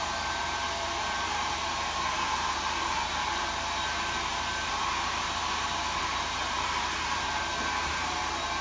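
A steady, even whooshing noise with a faint hum, like a small electric blower or fan running without change.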